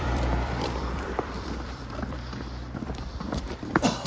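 A car driving past up the road, its low engine and tyre hum fading after the first second or so, with faint footsteps on the pavement.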